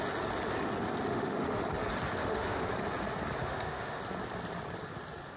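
Steady rushing noise of an electric skateboard riding along an asphalt road: wheels rolling on the pavement mixed with wind on the microphone. It slowly fades over the last few seconds.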